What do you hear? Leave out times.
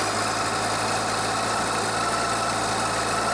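Honda CBR1000RA Fireblade's inline-four engine idling steadily just after its first start.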